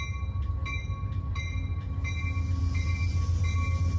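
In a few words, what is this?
train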